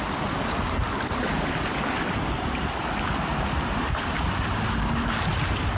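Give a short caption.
Steady rush of river water with wind buffeting the microphone in gusts, and road traffic on the bridge overhead.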